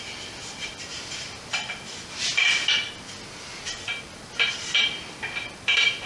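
Metal parts of an old Shmel primus stove clinking and knocking as they are handled: a string of short, ringing metallic clinks, the loudest about two seconds in and just before the end.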